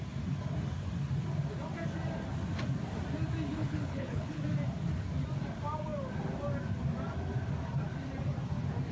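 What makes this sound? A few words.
band saw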